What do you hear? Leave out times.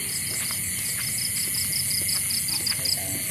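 Night chorus of crickets and other insects: a steady high-pitched pulsing trill over a constant buzz.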